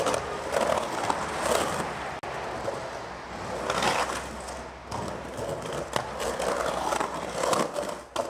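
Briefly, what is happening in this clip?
Skateboard wheels rolling hard across a concrete bowl, with several sharp knocks of the board along the way.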